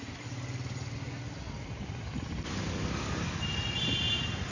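Busy street traffic: motorcycles and cars passing close by, their engines running with a steady low rumble.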